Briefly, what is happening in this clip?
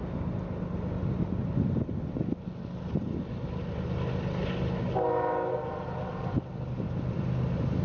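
BNSF freight train's diesel locomotives approaching with a steady low rumble that slowly grows louder.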